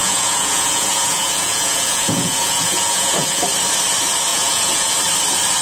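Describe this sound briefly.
Sawmill band saw running steadily with a high whine and hiss while a log is fed through the blade.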